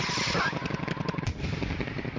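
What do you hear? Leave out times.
Several strobe rockets burning in flight with a fast, stuttering chop that sounds like helicopters.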